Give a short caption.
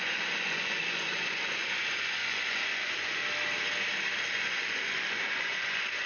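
Small bench-mounted circular saw running steadily while strips of wood are pushed through it, with an unbroken cutting sound.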